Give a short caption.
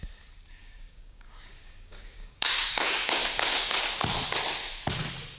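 Basketball dribbled rapidly and hard on a hardwood gym floor, a long run of quick bounces in a large hall, with short high squeaks in between.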